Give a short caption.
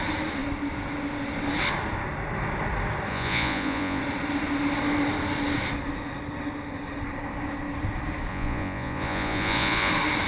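Steady rush of wind across the microphone of a paraglider pilot's action camera in flight, with a faint low steady hum that comes and goes.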